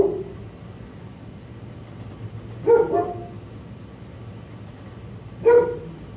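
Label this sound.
dog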